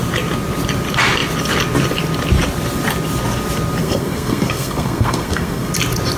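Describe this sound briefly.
A person chewing and biting into waffle close to the microphone, with scattered crunches and small clicks and taps of utensils or the plate.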